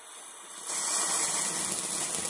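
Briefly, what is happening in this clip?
Consumer firework fountain spraying sparks.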